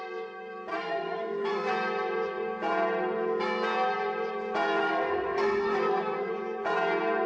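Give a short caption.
Church bells pealing, one strike after another, their overlapping ringing merging into a sustained hum.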